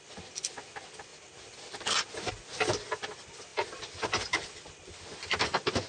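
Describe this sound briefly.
Small metal parts and hand tools clicking and knocking on a workbench as welding cable leads and clamps are fitted together.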